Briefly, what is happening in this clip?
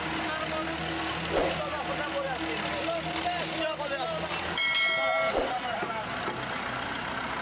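A crowd of spectators talking and calling out.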